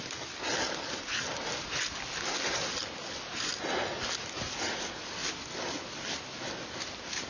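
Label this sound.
weeds rustling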